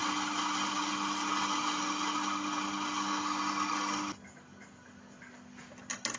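Electric espresso grinder running steadily with a motor hum, grinding coffee beans into a portafilter, then stopping abruptly a little under four and a half seconds in. About two seconds later come two quick knocks close together.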